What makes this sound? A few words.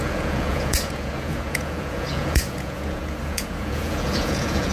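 wire handling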